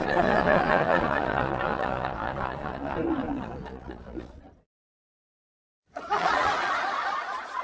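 A group of people laughing, fading out about four and a half seconds in. After a second of dead silence the laughter starts again.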